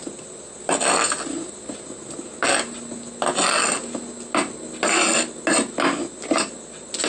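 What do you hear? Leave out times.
Kitchen knife chopping tomatoes and green onions on a wooden cutting board: irregular sharp knocks of the blade on the board.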